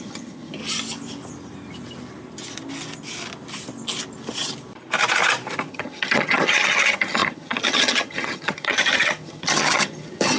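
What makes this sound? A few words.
hand tool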